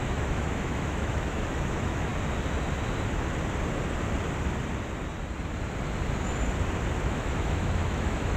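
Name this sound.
background noise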